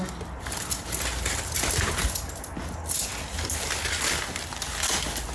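Handling noise of leafy branches and stems being pushed into a wreath base: soft rustling with a few sharp knocks, the clearest about two seconds in and near the end, over a low steady hum.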